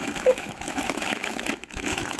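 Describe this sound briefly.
Christmas wrapping paper being torn and crumpled as a present is opened by hand: a continuous crackling with many small sharp snaps.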